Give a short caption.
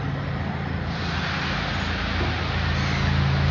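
Urban outdoor background.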